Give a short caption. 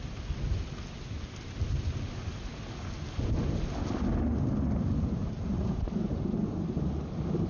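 Thunder rumbling over steady rain.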